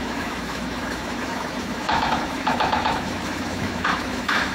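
A cooking utensil clicking and clacking against a pan on the stove: a quick run of light clicks about one and a half to two and a half seconds in, then a few sharper clacks, the loudest about four seconds in, over a faint steady hum.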